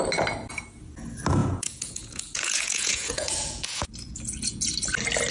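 Glass bottles and containers clinking and knocking as they are handled and set down on a stone countertop, with liquid pouring into a glass carafe near the end.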